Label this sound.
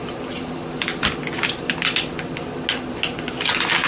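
plastic packaging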